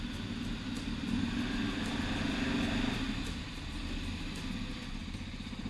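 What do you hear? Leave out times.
Dakar motorcycle's engine running under way through a short road tunnel and out into the open.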